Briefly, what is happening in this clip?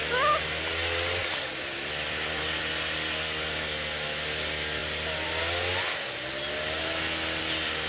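Insects in the grass.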